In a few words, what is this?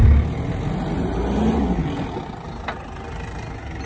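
back-up alarm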